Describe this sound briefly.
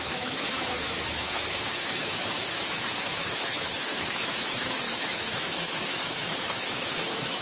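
Steady rushing of water from flowing floodwater in heavy rain, an even hiss with no breaks.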